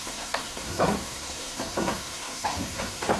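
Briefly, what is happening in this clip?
Water hammer in the steam-heating pipes of a vintage passenger coach.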